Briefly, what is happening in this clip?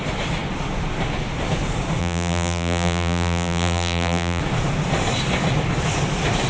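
A freight train of wagons rolling steadily past on the line, wheels clacking over the rail joints.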